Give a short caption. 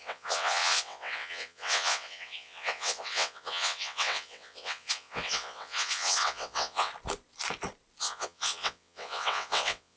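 Fluffy slime with small foam beads being squeezed, poked and stretched by hand, giving a rapid run of small squishy pops and clicks.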